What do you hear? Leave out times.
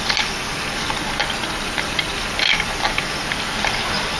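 Sparse small clicks and taps from hands working the filler on top of an Otona no Kagaku toy V-twin steam engine's boiler as carbonated water is added.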